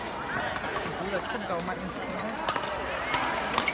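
Badminton rally: a few sharp strikes of a racket on the shuttlecock in the second half, over voices echoing in the sports hall.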